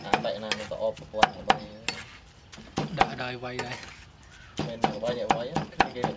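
Cleaver chopping a mound of red ants and vegetables on a round wooden chopping board: quick, irregular knocks of the blade into the wood, about three a second, with a break of about a second near the middle before the chopping resumes.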